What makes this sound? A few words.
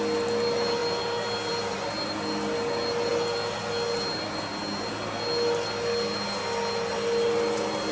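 vacuum cleaner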